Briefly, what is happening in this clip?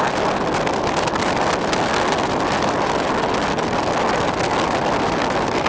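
Steady wind rushing over the microphone, an unbroken deep rushing noise with no gusts or breaks.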